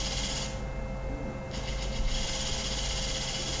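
MicroAire PAL LipoSculptor electric liposuction handpiece running, its cannula moving rapidly back and forth in a steady mechanical buzz. The sound fades briefly about a second in, comes back, then stops just before the end.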